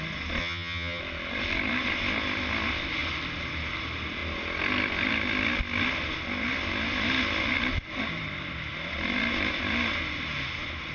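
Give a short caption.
Motocross dirt bike engine revving up and down as it is ridden hard around the track, heard from a camera mounted on the bike or rider.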